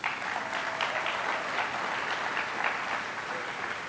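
Audience applauding, swelling in about a quarter second in and fading away near the end.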